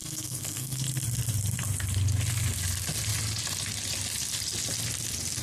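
Sliced okra sizzling as it fries in hot oil in an aluminium kadhai, stirred with a spatula. The steady frying hiss carries faint scrapes and ticks of the stirring.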